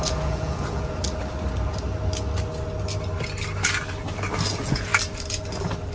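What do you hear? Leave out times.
Scattered light clicks and knocks over a steady low hum as someone climbs into a van's driver's seat through the open front door.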